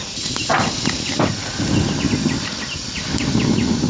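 A hammer striking wood, three blows in the first second and a half, the tail end of a run of steady hammering. After them come a few low, rough sounds with faint ticking.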